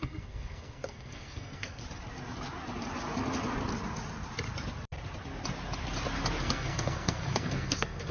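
Metal spoon clinking and scraping against a stainless steel mixing bowl as a seafood salad is stirred and tossed, with many short clinks in the second half. A steady low engine rumble runs underneath.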